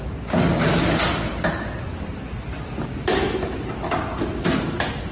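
Sheet-metal front service panel of a Daikin VRV IV outdoor unit being unhooked and lifted off. Metal knocks and scrapes, with a longer scrape about half a second in and the sharpest knock nearly three and a half seconds in.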